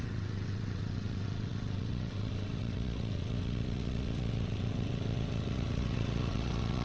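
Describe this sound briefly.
John Deere riding lawn tractor engine running steadily while it tows a lawn aerator across the yard, growing louder as it passes close by.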